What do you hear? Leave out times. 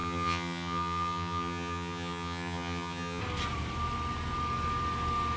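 Truck-mounted concrete boom pump running steadily while pumping concrete, its engine droning with a high whine that comes and goes.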